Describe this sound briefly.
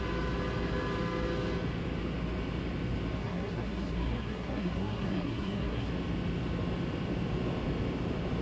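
SEPTA Market–Frankford Line train standing at a platform with its doors open, its equipment humming steadily under a hiss.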